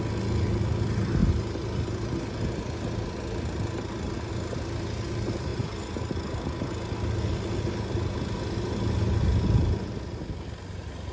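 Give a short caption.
Small motorcycle engine running at low speed.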